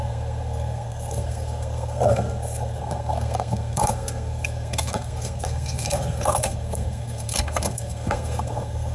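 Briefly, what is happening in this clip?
Plastic wiring-harness plug connectors being handled: scattered clicks and light rattles as locking tabs are pressed and plugs worked apart, over a steady low hum.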